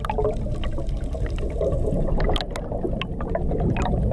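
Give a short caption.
Water sound heard through an underwater camera housing.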